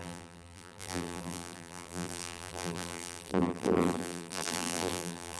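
Knocks and rattles of tools and motorcycle parts being handled, with a louder pair of clunks about three and a half seconds in, followed by a short rustle.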